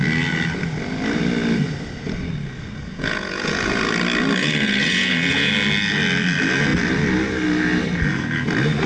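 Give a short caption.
Yamaha YZ450F's single-cylinder four-stroke engine revving up and down under hard riding on a dirt motocross track. The rider backs off the throttle briefly a few times before it picks up again.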